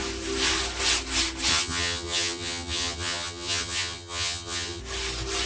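Gloved hand rubbing a thin coat of acrylic paint across a stretched canvas, a rhythmic swishing of about three strokes a second.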